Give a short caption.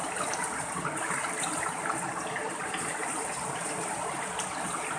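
Shallow mountain stream flowing steadily over small rock cascades and boulders.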